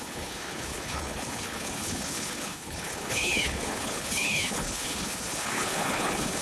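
Thunderstorm: a steady hiss of heavy rain over low, rolling thunder rumble. Two short high chirps come through about three and a half and four and a half seconds in.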